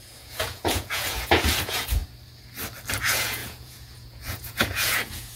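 A knife cutting raw pork on a cutting board: a few soft, irregular knocks and scrapes, thickest in the first half.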